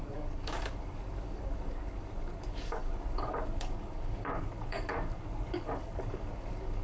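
Light clinks and knocks of kitchenware, about seven scattered over several seconds, the loudest a cluster near two-thirds of the way through, over a low steady hum.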